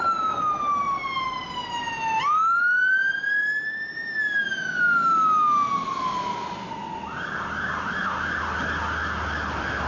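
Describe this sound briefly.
Emergency vehicle sirens on wail.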